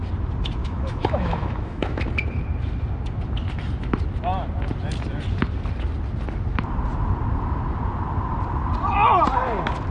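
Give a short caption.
Tennis on an outdoor hard court.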